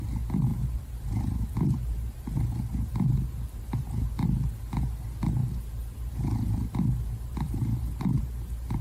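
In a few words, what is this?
cat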